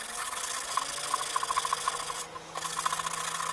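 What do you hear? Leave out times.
Sandpaper rubbing on a wooden ukulele neck: hand sanding in long, steady passes, broken by short pauses several times, to level the neck so it sits straight.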